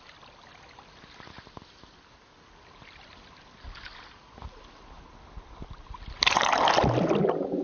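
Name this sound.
water splashing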